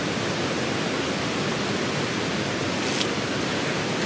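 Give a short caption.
Steady rushing outdoor noise, like wind or rain in the forest.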